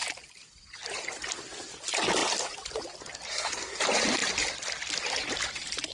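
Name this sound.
water splashing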